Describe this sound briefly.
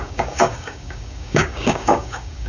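Tarot cards being handled and laid down on a table: about a dozen short, irregular clicks and taps with quiet in between.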